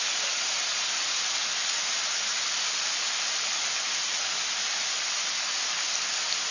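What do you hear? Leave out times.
Minced garlic and ginger frying in hot oil in a pan: a steady, even sizzle.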